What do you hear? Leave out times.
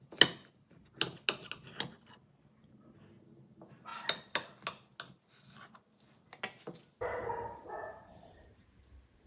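A chef's knife sawing through a date and walnut loaf, with crisp rasping and crackling from the crunchy walnut topping and crust. It comes in about five short bouts of strokes as slice after slice is cut.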